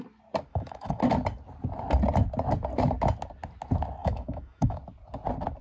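Irregular rustling, tapping and clicking of hands handling things on a workbench: a fabric work glove being pulled off and a spiral-bound notebook being moved and its pages turned.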